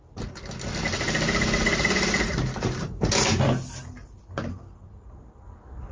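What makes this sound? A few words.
sewing machine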